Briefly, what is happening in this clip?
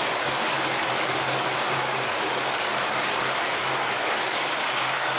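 Model trains running on the layout's track: a steady rushing rattle of wheels on rail with a faint low hum underneath.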